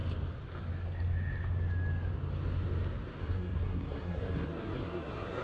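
Wind buffeting the microphone over small waves washing onto a pebbly shore, with a steady low hum underneath.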